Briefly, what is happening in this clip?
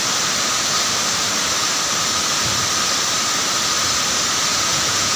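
Steady rush of a roadside mountain waterfall cascading over rocks and across the road, an even wash of water noise.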